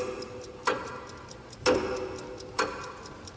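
A clock ticking about once a second, alternating louder and softer strokes, each tick ringing briefly with a pitched tone.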